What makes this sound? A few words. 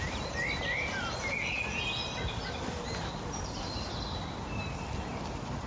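sheep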